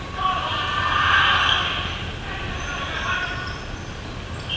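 Indistinct murmur of spectators and players' voices echoing in a school gymnasium, swelling a little about half a second in and easing off after about two seconds.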